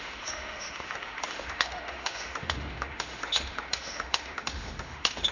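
Table tennis rally: the ball clicking sharply off the rackets and the table in quick succession, a couple of times a second, with short squeaks of the players' shoes on the hall floor.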